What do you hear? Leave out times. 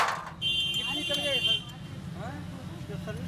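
Sharp metallic clinks of hand tools on a motorcycle engine's side cover and its screws, a few separate strikes, over a steady hum of street traffic.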